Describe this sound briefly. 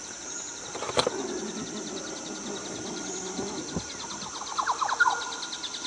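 Natural outdoor ambience.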